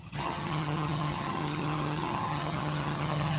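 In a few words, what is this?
pole saw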